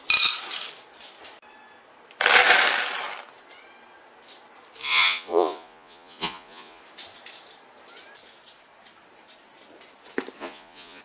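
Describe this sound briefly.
Dry pet food rattling into metal pet bowls and the bowls clinking, in several short loud bursts. A cat meows briefly between them.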